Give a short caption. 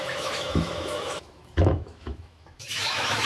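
Kitchen tap running and splashing into a plastic bowl in a stainless steel sink while apples are washed by hand.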